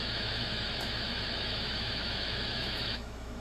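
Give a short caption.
Wide-FM receiver static from an SDRplay software-defined radio tuned to the 2-metre APRS frequency with no signal present: a steady open-squelch hiss.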